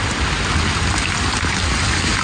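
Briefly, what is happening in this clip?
Steady rain.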